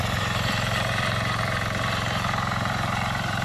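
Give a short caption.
Engine of a walk-behind tiller (patpat) running steadily while it tills soil.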